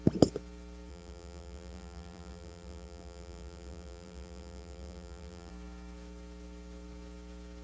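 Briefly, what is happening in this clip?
Steady electrical mains hum.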